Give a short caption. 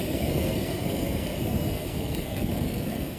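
Wind buffeting the microphone over shallow surf washing up the sand: a steady, low rush with no clear rhythm.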